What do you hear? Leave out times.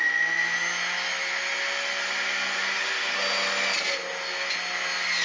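Electric juicer's motor running with a steady high whine while vegetables are pressed down its feed chute. A few brief knocks sound over it.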